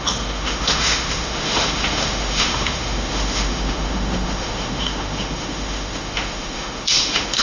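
Close-miked chewing of soft, chewy tteokbokki rice cakes: faint, scattered wet mouth clicks and smacks, with a sharper click near the end.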